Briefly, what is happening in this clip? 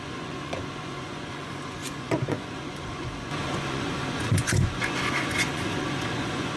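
Kitchen prep sounds: scattered clicks and knocks of a knife, plastic containers and lids on a plastic cutting board.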